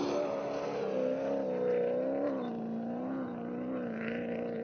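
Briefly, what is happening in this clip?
A vehicle engine sound.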